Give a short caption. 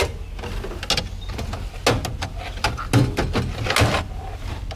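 Snap-on wrenches clinking and knocking against each other as they are picked through and set down: irregular sharp metallic clanks.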